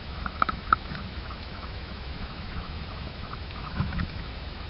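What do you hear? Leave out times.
Red fox cubs feeding at the ground right by the microphone: faint, scattered crunching and clicking of chewing and nosing in the leaf litter, over the trail camera's steady low hum.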